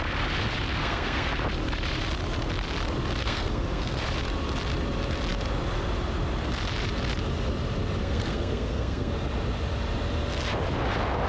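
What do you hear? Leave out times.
Heavy wind buffeting on the microphone of a sport motorcycle riding at speed, with the bike's engine running faintly underneath.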